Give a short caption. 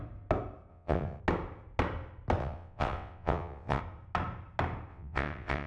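Rubber mallet knocking foil-faced subfloor boards into place on the truck-box floor.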